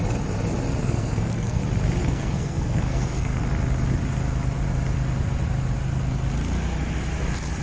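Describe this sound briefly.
Engine of a motorized towing dog (tracked snow tug) running steadily as it pulls through deep snow.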